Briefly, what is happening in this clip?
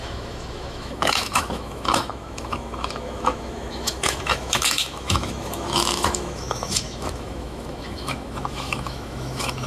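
Clear plastic drink cups and lids being handled, with scattered light clicks and taps.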